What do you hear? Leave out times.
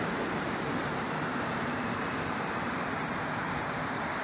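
Rubber-tyred Montreal metro trains running in underground stations, a loud steady roar throughout. In the first part a train's motors give a rising whine as it pulls away. After a sudden cut another train comes into a station with a low falling tone.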